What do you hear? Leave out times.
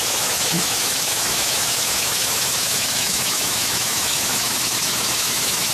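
Heavy rain pouring down steadily in a downpour.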